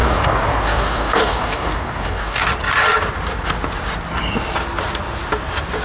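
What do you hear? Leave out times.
Stepladder being handled and set in place.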